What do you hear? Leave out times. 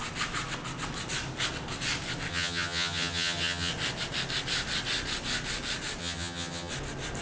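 Sandpaper held in the hand rubbing back and forth over a wooden stool seat, sanding with the grain in quick, even rasping strokes.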